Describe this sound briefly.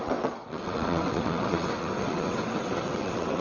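Three trains passing in turn on parallel tracks: a yellow Sangi Railway Hokusei Line narrow-gauge electric train with a steady whine.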